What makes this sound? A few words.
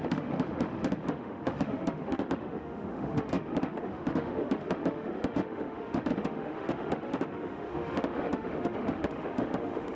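fireworks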